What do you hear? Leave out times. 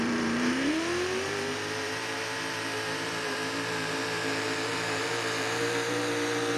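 440-cubic-inch small-block Chevy V8 pulling truck on a weighted sled. It blips the throttle a few times.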